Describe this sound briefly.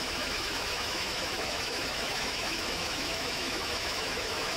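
Steady rush of running water, even and unbroken, with a high hiss on top.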